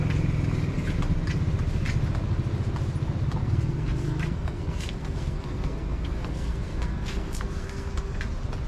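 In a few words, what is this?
traffic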